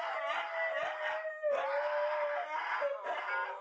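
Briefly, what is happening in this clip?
Two huskies howling together in long, wavering, overlapping howls mixed with yips, one howl shrill and more like a screech.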